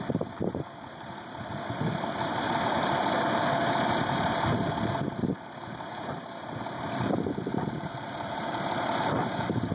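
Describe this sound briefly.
Engine of a medium-duty truck carrying a bridge inspection lift, idling steadily.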